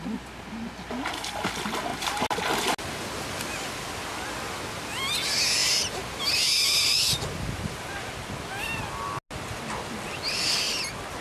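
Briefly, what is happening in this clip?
High-pitched calls of a yellow baby monkey.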